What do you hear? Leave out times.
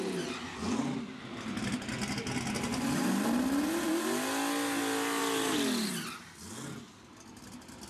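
A single-turbo Fox-body Ford Mustang drag car's engine revving loudly in two long rising-and-falling pulls.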